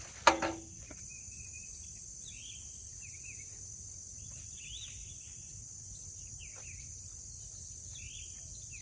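Steady high-pitched drone of insects in the field, with short chirps now and then, and a single sharp knock about half a second in.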